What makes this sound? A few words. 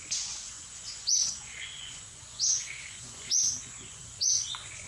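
bird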